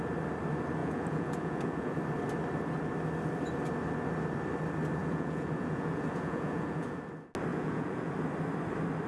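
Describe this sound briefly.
Steady cabin noise of an Airbus A319 in flight: the drone of its IAE V2500 engines and the rush of air past the fuselage, heard from inside the cabin.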